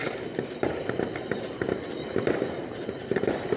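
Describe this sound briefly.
Fireworks going off at a distance: an irregular stream of bangs and pops, a few much louder than the rest, over a continuous background crackle.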